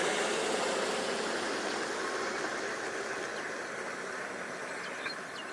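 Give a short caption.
A motor vehicle passing by.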